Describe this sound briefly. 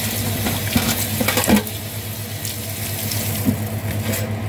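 A knife cutting corn kernels off the cob knocks a few times on a wooden cutting board.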